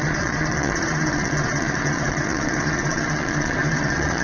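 Steady mechanical hum and hiss of a running machine, even throughout, with a low droning tone underneath.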